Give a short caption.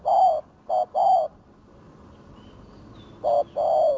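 Spotted doves cooing: short low coos repeated in phrases.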